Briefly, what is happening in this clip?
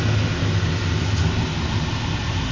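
Konstal 105Na tram running, heard from inside by the doors: a steady low rumble of wheels on rails and the traction motors.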